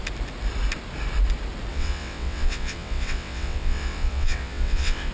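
Footsteps on a dry dirt-and-grass trail, picked up through a GoPro's waterproof housing: irregular light ticks and scuffs over a low rumble of wind and movement on the camera.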